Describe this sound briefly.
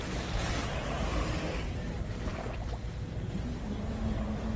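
Small waves breaking and washing up onto a sandy beach.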